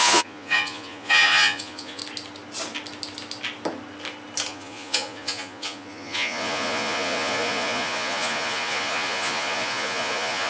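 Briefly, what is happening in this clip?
High-velocity pet dryer blowing through its hose onto a wet poodle coat: a loud steady rush of air with a thin steady whine.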